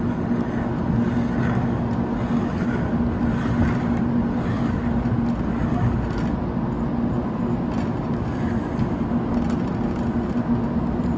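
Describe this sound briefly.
A steady low hum in the workshop throughout, with a few light clicks and knocks of metal parts being handled.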